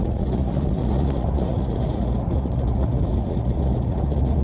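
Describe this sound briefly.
Nissan 240SX engine pulling away and accelerating.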